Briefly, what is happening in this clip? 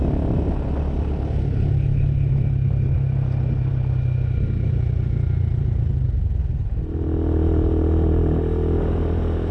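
Motorcycle engine running while riding, heard from the rider's position.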